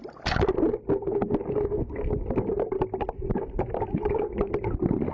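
Sound picked up with the camera underwater: muffled water noise with many knocks and clicks over a steady hum, starting about half a second in.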